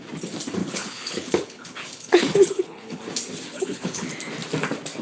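Puppy giving short, irregular whimpers while play-fighting with a cat, with light scuffling between them.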